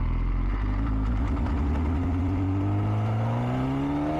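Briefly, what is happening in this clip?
2006 MV Agusta F4 CC's 1078 cc inline-four engine pulling away from a stop under acceleration.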